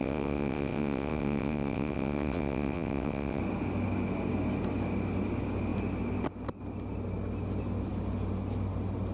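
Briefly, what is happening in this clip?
JR Sobu Line rapid electric commuter train slowing to a stop at a station platform, heard from inside the car. The steady running hum carries falling whines as the motors wind down.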